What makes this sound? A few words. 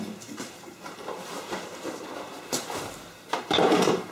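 handling noise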